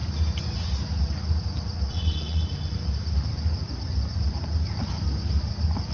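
Outdoor ambience: insects droning steadily at one high pitch over a low rumble, with a brief high chirp about two seconds in.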